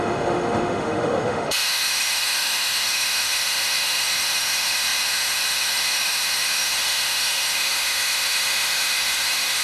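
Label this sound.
hiss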